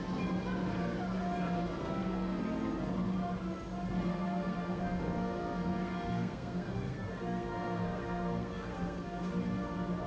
Prichard Barn, S Campbell St, Abilene, KS, USA - From Inside the Barn
From the second story of the 1915 Prichard Barn, located on the grounds of the Dickinson County Heritage Center, a number of sounds are heard. Just to the south, the Abilene & Smoky Valley Railroads steam engine (Santa Fe 4-6-2- Pacific #3415) passes by. To the northwest, the Centers 1901 C.W. Parker carousel operates, as a visitor rings the bell near the schoolhouse (northeast). Further to the south, amplified sounds from the Trails, Rails & Tales festival can be heard, followed by footsteps on the wood floor. Stereo mics (Audiotalaia-Primo ECM 172), recorded via Olympus LS-10.